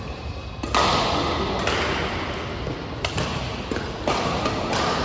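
Badminton rackets striking the shuttlecock during a doubles rally: a series of sharp smacks echoing in a large hall, the loudest about a second in.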